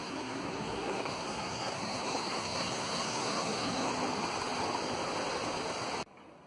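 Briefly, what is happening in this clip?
OO gauge model train, a Class 56 diesel locomotive hauling coaches, running along the layout's track: a steady rushing rattle of wheels and motor that grows a little louder as it passes close.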